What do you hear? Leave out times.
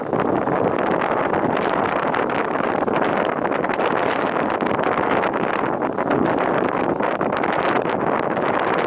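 Wind buffeting the microphone in uneven gusts, a rough rushing noise that swells and dips throughout.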